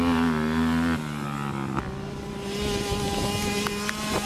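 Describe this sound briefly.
Racing quad (ATV) engines revving.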